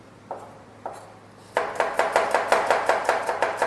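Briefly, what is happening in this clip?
Chef's knife chopping a red onion on a plastic cutting board.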